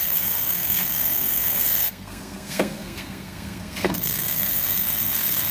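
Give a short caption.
Automatic drinking-straw pad printing machine running.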